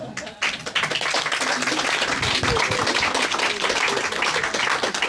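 Applause from a small group of people, hand clapping that starts about half a second in and thins out near the end.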